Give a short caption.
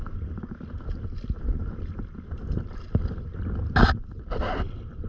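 Stand-up paddleboard under way: paddle strokes splashing and water washing along the board, over a steady low rumble of wind on the microphone.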